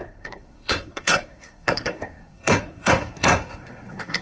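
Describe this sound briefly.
Hammer striking a steel tool held against the old wheel-bearing inner race on an MK1 VW Rabbit front hub, driving the pressed-on race off.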